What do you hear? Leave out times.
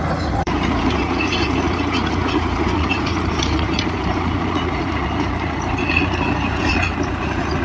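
Swaraj 744 FE tractor's three-cylinder diesel engine running steadily as it drives a Shaktiman 32-blade rotavator through dry soil, with the rotavator churning. Scattered sharp clicks sound over the steady running.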